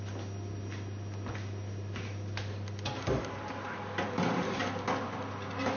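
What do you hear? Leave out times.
Irregular kitchen knocks and clunks.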